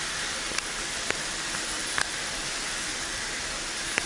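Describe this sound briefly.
Tomix N-scale 583 series model train running on its track, a steady hissing whir of the motor and wheels.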